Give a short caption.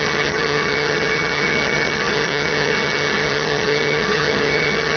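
Hoover upholstery shampooer's motor running steadily with a constant whine as its hose tool draws over a couch cushion.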